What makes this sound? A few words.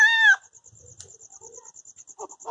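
cat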